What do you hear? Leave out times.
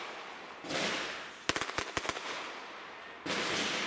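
Aerial fireworks going off: sharp bangs and crackling over a steady hiss.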